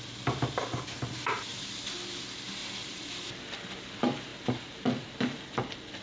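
Raw pork chorizo sizzling as it fries in a nonstick pan. It is punctuated by sharp knocks and taps of a nylon meat chopper against the pan as the sausage meat is broken up, in two bursts: early, and again from about three and a half seconds in.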